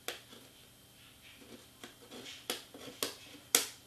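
Handling noises at a craft table: about four sharp clicks or taps, the loudest near the end, over faint rustling.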